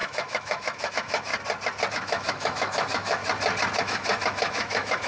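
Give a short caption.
Electric-motor-driven chaff cutter chopping green fodder.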